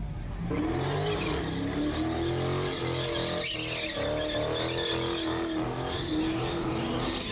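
A car's engine held at high revs in a burnout, its pitch wavering up and down as the tyres spin, with tyre screech over it. The revving comes in about a second in.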